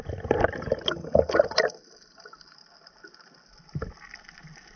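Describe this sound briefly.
Underwater camera audio: water rushing and gurgling around the housing in irregular surges, with a few muffled knocks.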